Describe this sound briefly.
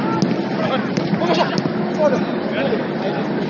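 Players shouting and calling to each other across a football pitch, distant and unintelligible.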